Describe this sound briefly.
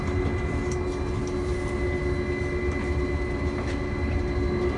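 Airport people-mover shuttle train, heard from inside the car: its electric drive hums steadily.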